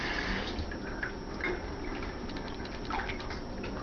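Kitchen tap running cold water into a stainless steel bowl of boiled, drained noodles to rinse them. The water stops less than a second in, leaving scattered drips and small taps.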